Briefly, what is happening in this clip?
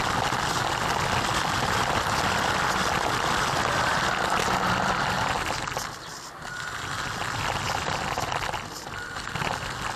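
Homemade RC car running along a rough concrete lane, heard from the car itself: a steady rushing noise of its motor and tyres on the ground, with wind.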